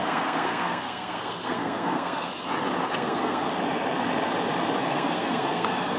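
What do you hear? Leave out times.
Oxy-fuel gas torch running with its flame held on the steel claw of a hammer, a steady rushing hiss that wavers in level as the flame is worked over the metal to heat the bent claw.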